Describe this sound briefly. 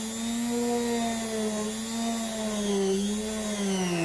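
Small handheld rotary tool spinning a brass wire brush against a bare die-cast metal toy-car body, its motor whining steadily. The pitch sags and recovers several times as the part is pressed against the brush.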